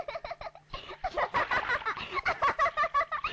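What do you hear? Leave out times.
A girl laughing.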